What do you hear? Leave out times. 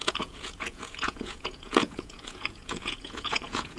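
Close-miked biting and chewing of grilled meat skewers: many small, irregular wet clicks of mouth and food.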